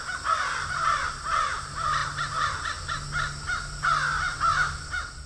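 Crows cawing, a quick run of calls two or three a second, over a low steady hum.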